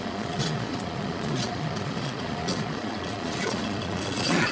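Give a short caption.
BMW R1200GS being heaved up onto its heavy centre stand: light metallic clicks and knocks from the stand and frame.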